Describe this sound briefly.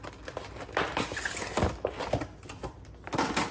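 Plastic food packaging crinkling and tearing as it is opened by hand: irregular rustles broken by sharp clicks and snaps.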